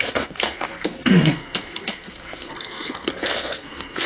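Close-miked eating by hand: wet chewing and mouth clicks of soft cornmeal rice and potato, with light knocks of fingers and food against metal dishes.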